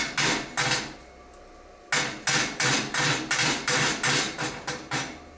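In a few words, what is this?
chipping hammer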